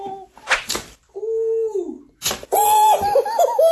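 A man crying out and laughing in pain while his armpit is waxed: a held vocal 'ooh' that falls in pitch at its end, then broken high laughter. Two sharp, sudden noises come about a second and two and a half seconds in.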